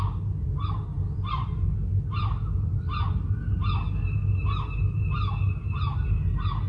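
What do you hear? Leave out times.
Herring gulls calling: a string of varied separate cries.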